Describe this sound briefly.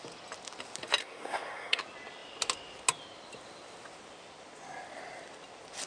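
Wheel lug nuts being loosened with a long-handled socket wrench: sharp metallic clicks and clinks of the socket and handle on the nuts, coming in irregular clusters.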